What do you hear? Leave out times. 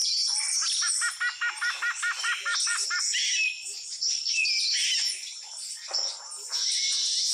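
A chorus of many birds singing and calling at once, a dense mix of chirps and whistles that starts suddenly after a brief silence.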